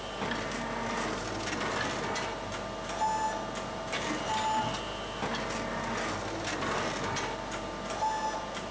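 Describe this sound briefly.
Automatic robotic book scanner at work, its arm lowering the scanning head onto the book and turning pages with suction and an air blower. Motor whirring and mechanical clicks.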